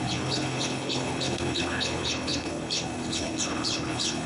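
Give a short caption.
Small birds chirping.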